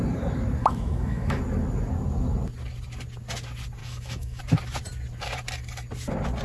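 A single sharp plop about half a second in, then a cloth rubbing over a desktop with light handling knocks as a desk lamp is moved, including a dull knock a little past the middle. A steady low hum runs underneath.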